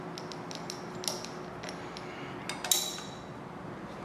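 Metal clicks and clinks of a steel harmonic balancer installer tool being unthreaded from the crankshaft snout and gripped with channel-lock pliers to free it where it sticks; the loudest is a ringing clank a little past two and a half seconds in.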